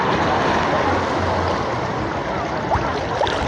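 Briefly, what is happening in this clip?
Shallow sea water washing and splashing around swimmers.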